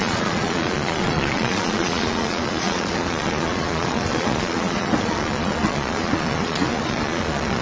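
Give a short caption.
Chicken and vegetables sizzling steadily in hot oil in a wok.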